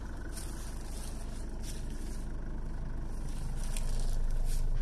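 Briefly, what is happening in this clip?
2005 Jeep Liberty CRD's 2.8-litre VM Motori four-cylinder turbo-diesel idling steadily, with rustling and knocks as someone climbs into the driver's seat.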